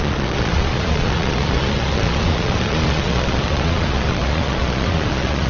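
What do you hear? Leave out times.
Waterfall in full spring flood, swollen with melting snow: a loud, steady rush of water that holds even throughout.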